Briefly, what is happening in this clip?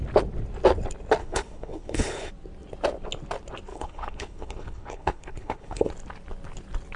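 A person chewing a mouthful of food close to the microphone.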